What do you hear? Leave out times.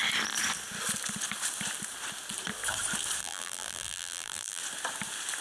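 Irregular crackling and rustling from a tall bamboo culm being pulled over by a rope.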